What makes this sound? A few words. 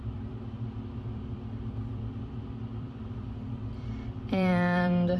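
room hum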